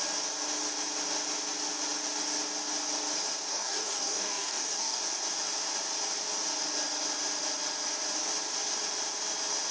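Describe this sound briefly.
Ultrasonic cleaning machine for quartz crystal oscillators running: a steady high-pitched hiss over a lower hum that comes and goes.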